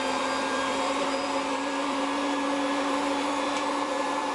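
Hamilton Beach Model 40 triple milkshake mixer, one spindle motor running at high speed: a steady motor whine holding one pitch.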